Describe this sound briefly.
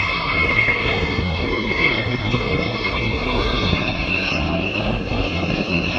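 F-15E Strike Eagle's twin turbofan jet engines running at taxi power: a steady jet rumble under a high whine.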